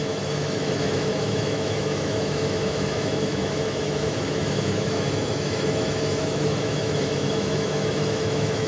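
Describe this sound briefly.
Electric water pump motor running with a steady hum and a constant mid-pitched tone; it is running empty, without water, which makes it noisy.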